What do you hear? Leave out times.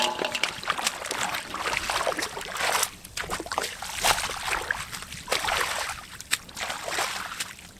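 Hands splashing and sloshing in shallow muddy rice-paddy water in irregular strokes, groping through the mud for fish.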